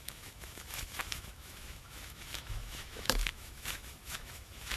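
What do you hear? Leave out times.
Dry shredded bark crackling and rustling in the hands as it is packed into a cloth bag and the bag is crumpled, an irregular string of sharp crackles.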